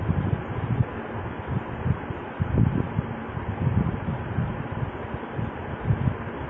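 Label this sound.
room noise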